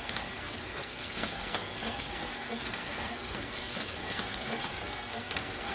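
Steel tubes clinking and jangling against one another in a pile at a tube-forming press, with irregular light metallic clicks and ringing over the machine's steady running noise.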